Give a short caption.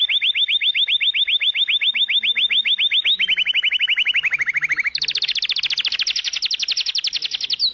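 Domestic canary singing.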